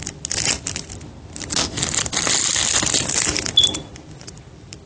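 Small clear plastic zip bags of nail glitter crinkling and rustling as they are handled: scattered crackles at first, a louder dense stretch about two to three and a half seconds in, then stopping around four seconds in.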